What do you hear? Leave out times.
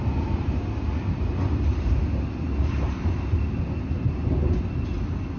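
Cabin running sound of a Tokyo Metro 17000-series subway car slowing as it pulls into a station.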